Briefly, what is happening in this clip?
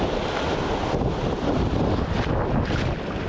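Surf breaking and washing around a wader close to the microphone, mixed with heavy wind buffeting on the mic. A loud, steady rush with no clear pauses.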